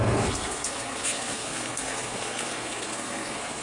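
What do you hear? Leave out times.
CNC milling machine's flood coolant hissing and splashing over the workpiece and vise.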